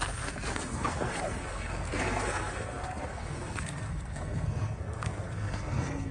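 Steady wind noise on the microphone over lake water, with scattered small clicks.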